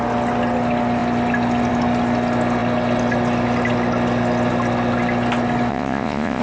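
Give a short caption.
Water trickling and bubbling in a hydroponic grow pail, over the steady low hum of its pump.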